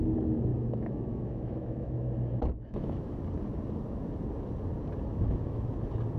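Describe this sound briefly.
A car idling with a low steady hum.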